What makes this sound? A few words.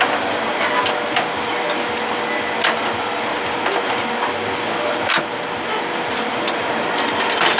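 computer handling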